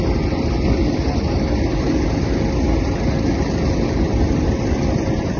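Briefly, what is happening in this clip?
Steady low roar of distant engine noise across the airfield, with a faint steady hum running through it.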